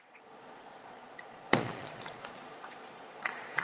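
Table tennis ball in a rally: sharp clicks of the celluloid ball off rubber bats and the table top. The loudest comes about one and a half seconds in, and a run of lighter clicks at uneven spacing follows toward the end.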